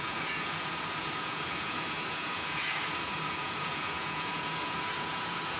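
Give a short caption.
Coal-fired boiler plant running: a steady mechanical drone with a constant high whine from the boiler's fans and machinery.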